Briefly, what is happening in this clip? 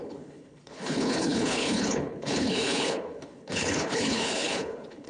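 DeWalt cordless drill boring a hole through a steel bracket on a steel tank.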